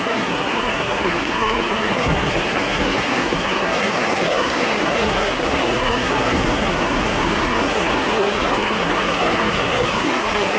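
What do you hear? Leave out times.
Mountain stream rushing steadily over and between boulders.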